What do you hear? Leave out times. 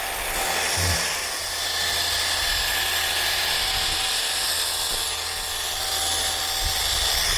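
Wosai MX-001 battery-powered pressure washer running steadily, its motor and pump whining under a fan jet of water sprayed to pre-soak a car.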